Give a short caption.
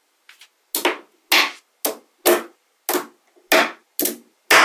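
Small neodymium magnetic balls clicking and clattering as slabs of them are snapped together and set down.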